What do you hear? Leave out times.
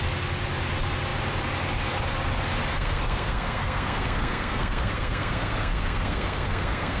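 Heavy wind rushing over the microphone, with a faint low drone from the four turboprop engines of an approaching C-130A Hercules.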